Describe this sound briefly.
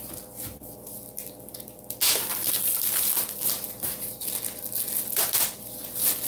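Rustling and crinkling with scattered knocks as a painting canvas is fetched and handled.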